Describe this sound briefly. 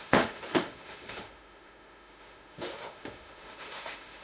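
Cardboard and styrofoam packing being handled.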